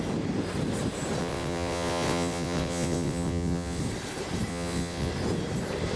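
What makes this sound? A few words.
freight train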